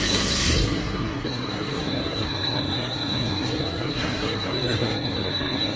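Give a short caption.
Steady machinery hum of a glass laminating production line.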